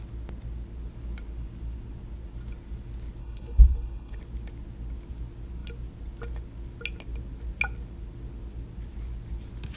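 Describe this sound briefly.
Handling noises from a 100 mL graduated cylinder being filled with water and held in a gloved hand: scattered small clicks and rustles, with a few soft knocks.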